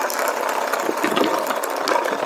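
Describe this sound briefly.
Motorcycle engine running during a ride, growing louder and quieter by turns.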